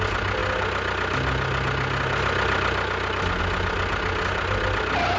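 Tractor engine running steadily with a knocking chug, cutting off suddenly near the end.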